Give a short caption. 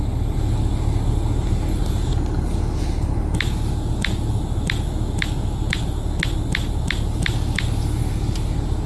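Key taps on a phone's on-screen keyboard while a password is typed.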